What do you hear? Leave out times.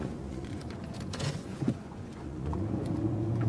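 Mercedes-Benz car's engine heard from inside the cabin.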